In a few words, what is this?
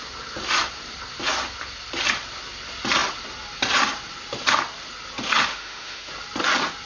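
cement mixing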